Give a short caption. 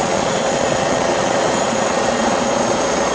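Army helicopter in flight, heard from inside the cabin: a steady, loud rush of engine and rotor noise with a few steady high whines running through it.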